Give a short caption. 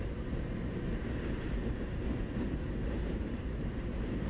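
Heavy wind noise rushing over the microphone, with the Honda PCX 160 scooter's single-cylinder engine and belt drive droning underneath as it accelerates from about 20 to over 90 km/h. The noise stays steady and loud throughout.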